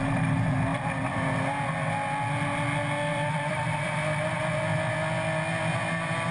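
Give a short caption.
BMW M3 race car's engine heard from inside its cockpit, accelerating hard under racing load. Its pitch climbs steadily through each gear and drops back at each gear change, several times over.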